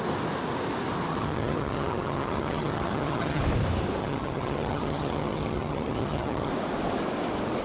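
Steady rush of a shallow, fast river running over stones. A short, louder whoosh comes a little before halfway through.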